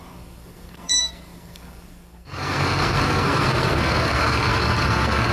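A short high ping about half a second in, then a box delivery truck's engine running steadily: a low rumble with a faint high whine on top.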